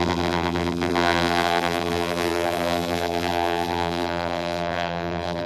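Two drag-racing motorcycles launching side by side and running down the drag strip at full throttle. The engines come in suddenly and loud, then the note slides down in pitch and slowly eases off as the bikes pull away.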